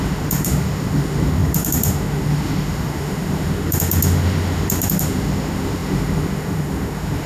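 Four short bursts of quick, light clicks, a few clicks in each, over a faint steady low hum.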